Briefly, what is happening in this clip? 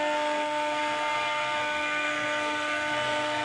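CNC router spindle running with a steady high-pitched whine over a cutting hiss as its bit carves a relief pattern into a wooden panel.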